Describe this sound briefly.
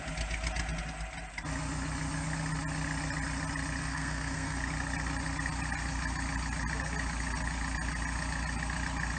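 Windhoff 750's oil-cooled 746 cc inline four-cylinder engine idling steadily.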